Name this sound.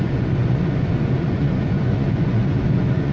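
car wash dryer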